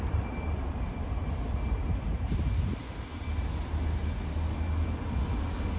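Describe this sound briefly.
Diesel bus and coach engines running as buses pull in and out of the station, with several short hisses of air brakes.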